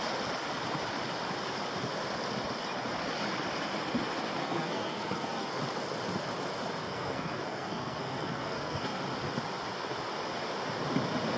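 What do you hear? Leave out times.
The Arve River, a small mountain river, rushing steadily over rocks.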